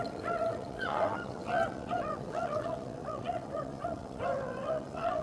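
A pack of beagles baying while running a rabbit: many short, arched howling barks from several dogs overlapping in a continuous chorus.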